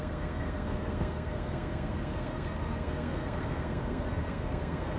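Steady low hum of a stationary modern low-floor tram's onboard equipment, with a faint steady whine over street noise.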